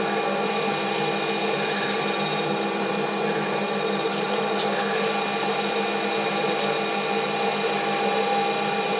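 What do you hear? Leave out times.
Steady machine hum with several held tones.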